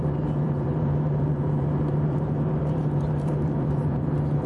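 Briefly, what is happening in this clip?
Inside the cabin of an Airbus A320-family jet airliner in flight: the steady drone of its turbofan engines and rushing airflow.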